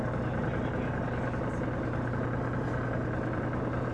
Murano, Venezia, Italie - Working on boat
Men working on a boat in Murano, Zoom H6
21 October, 14:18